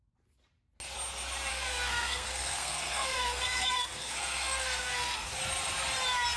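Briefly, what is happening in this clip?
Compact circular saw cutting through wood in several short bursts with quiet gaps between them. After a short pause, a handheld trim router starts and runs steadily while routing the edge of a small wooden piece; its whine wavers as the bit cuts.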